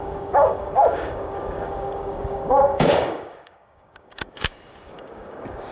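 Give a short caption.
A hunting dog barking repeatedly at a moose held at bay.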